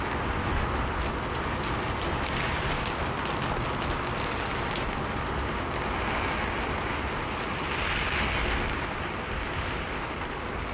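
Steady rain falling, a fairly quiet even hiss with individual drops ticking now and then; the hiss swells briefly about two-thirds of the way through.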